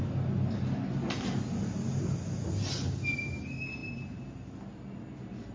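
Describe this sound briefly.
Dover hydraulic elevator running.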